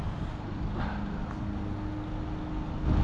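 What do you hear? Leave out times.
A motor vehicle's engine running with a steady low hum.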